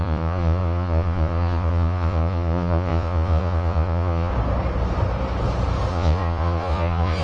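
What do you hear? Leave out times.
Diesel railcar running slowly into a station, heard from the cab: a steady low engine drone with wheel and rail noise and a few sharp clicks from the wheels over rail joints and points.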